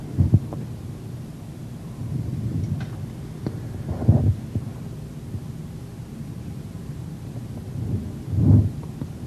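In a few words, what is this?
thumps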